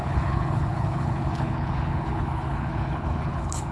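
Steady low engine drone with a couple of faint ticks.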